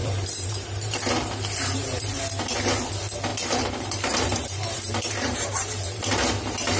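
Steel spatula scraping and clinking against a metal kadai as crumbled paneer bhurji is stirred and turned, in quick irregular strokes, over a steady low hum.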